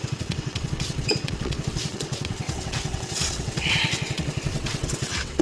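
Small motorcycle engine idling steadily with an even low pulse, and a short knock near the end.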